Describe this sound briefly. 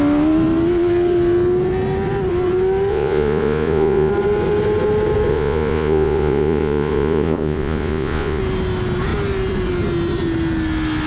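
Kawasaki ZX-10R inline-four engine at full racing speed.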